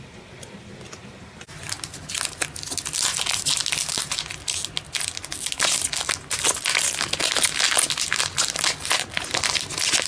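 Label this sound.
plastic wrapper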